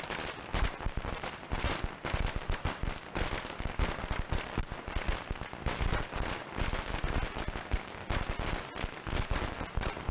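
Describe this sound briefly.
A fountain firework gushes with a steady hiss.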